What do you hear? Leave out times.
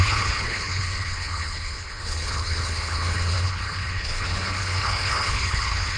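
Rotax Max Senior 125cc two-stroke kart engine recorded onboard, revving up along the straights and dropping back for the corners again and again. A steady hiss of wind and wet-track spray runs under it.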